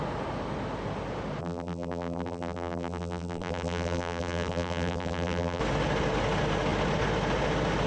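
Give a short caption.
Steady vehicle engine and road noise from freeway traffic and emergency vehicles.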